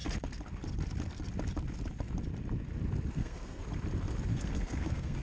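Mountain bike descending loose rocky singletrack: tyres crunching over stones and gravel, the bike rattling with frequent sharp knocks, under a steady rumble of wind on the microphone.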